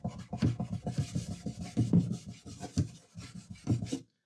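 A cloth rubbed briskly back and forth over the dirty wooden veneer of a 1930s tube radio cabinet, scrubbing off caked-on grime in quick, uneven strokes. It stops abruptly about four seconds in.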